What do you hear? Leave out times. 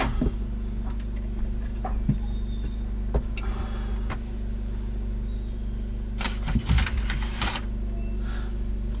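Scattered clicks and metal rattles of battery cables, terminals and tools being handled during wiring, over a steady low hum.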